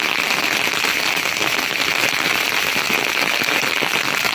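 Rain falling on an umbrella overhead: a dense, uneven run of small drop hits.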